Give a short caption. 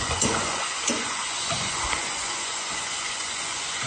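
Sliced garlic frying in hot oil in a small stainless saucepan: a steady, quiet sizzle.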